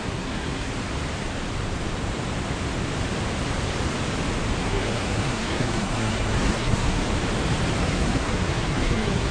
Hofstrasse, Birsfelden, Schweiz - Kraftwerk Birsfelden
inside a hydro-electric powerplant
Take a dive down to the turbines and listen to the rotation from the inside. The noise is transmitted directly through the building's concrete structure up to the iron handrail of the pedestrian bridge, where the sound is picked up with the modified magnetic pickup from a bass guitar.
Recorded on a Zoom H6 with added sound from the MS microphone.